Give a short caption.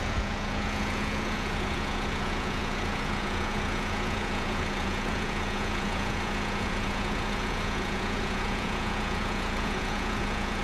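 Honda Fit GD3's 1.5-litre four-cylinder engine idling with the air conditioning running, a steady even engine-bay noise with a low hum. The owner thinks the AC compressor is worn.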